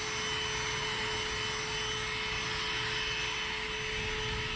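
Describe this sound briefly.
Cordless handheld vacuum cleaner running steadily: a constant motor whine over a rush of air as it sucks up loose potting soil.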